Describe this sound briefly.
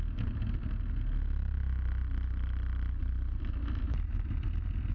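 Suzuki DR800S's big single-cylinder engine running under way on a dirt trail.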